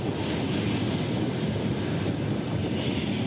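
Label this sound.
electric train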